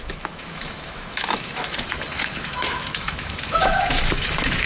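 Mountain bikes rolling off onto a rough, rocky dirt trail: tyres crunching over loose stones and gravel with many sharp clicks and rattles, starting about a second in. A couple of brief squeaks come through near the end.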